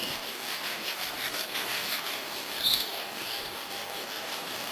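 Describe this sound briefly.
Two people hand-sanding a resin-coated plywood kayak hull: steady scratchy rubbing of many quick back-and-forth strokes. This is the final sand of the cured resin before the white undercoat.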